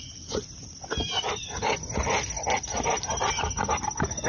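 A pit bull drinking and sniffing at a rock puddle: a run of short, irregular laps, snuffs and clicks, about three or four a second at their busiest.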